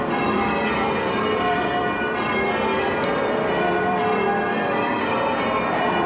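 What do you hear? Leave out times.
A peal of church bells, rung as change ringing: many bells struck one after another in a continuous, overlapping sequence.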